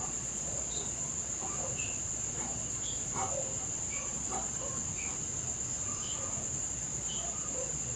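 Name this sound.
insect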